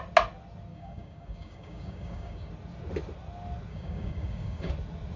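Three quick knocks of a utensil against a metal pot, close together with a short ring. A low, uneven rumble follows and slowly grows.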